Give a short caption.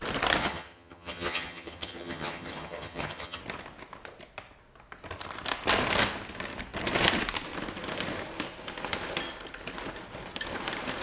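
Plastic bag of Oreo O's cereal crinkling and rustling as it is handled and opened, and dry cereal rattling into a ceramic bowl, with dense fine ticking of small pieces.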